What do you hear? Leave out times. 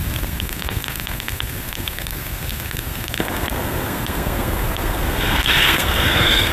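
Wood campfire crackling.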